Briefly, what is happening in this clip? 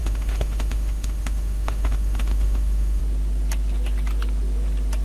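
Computer keyboard being typed on: a run of irregular key clicks, over a steady low electrical hum.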